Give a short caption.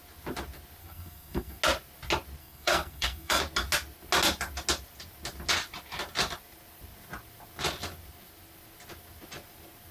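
Plastic screen bezel of an HP 650 laptop being pried off its clips with a plastic pry tool: irregular sharp clicks and snaps.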